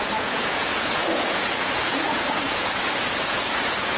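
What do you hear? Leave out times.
Heavy rain falling steadily, an even hiss with no break.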